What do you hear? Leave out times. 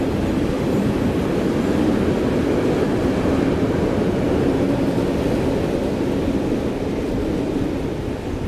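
Freight train of covered sliding-wall wagons and open high-sided wagons rolling past close by: a steady rumble of steel wheels on the rails with brief high squeaks here and there.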